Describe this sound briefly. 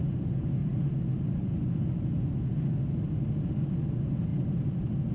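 Steady low cabin drone of a Boeing 747-8 climbing after takeoff, its four GE GEnx-2B engines and the airflow past the fuselage heard from inside at a window seat.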